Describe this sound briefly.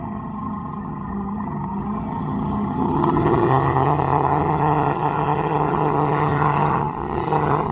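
Ford Mustang engines revving hard through burnout donuts, the pitch climbing and falling as the rear tyres spin and smoke.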